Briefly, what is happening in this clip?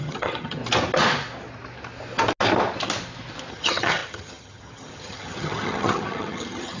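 A series of sharp knocks, clicks and clatters as hard objects are handled around an open desktop computer case.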